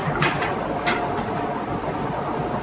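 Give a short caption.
A person biting into and chewing a raw rocoto pepper's thick flesh.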